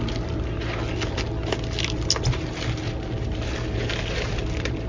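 Plastic wrapping on a replica championship belt crinkling and rustling in irregular small spurts and clicks while the belt is handled.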